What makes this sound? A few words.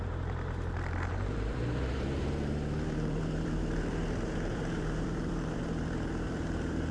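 airplane engine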